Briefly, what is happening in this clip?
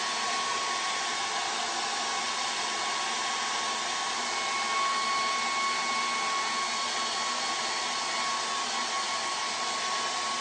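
Handheld hair dryer running steadily, a continuous rush of air with a steady whine from its motor.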